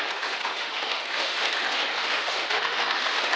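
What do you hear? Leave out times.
The piano's last notes die away.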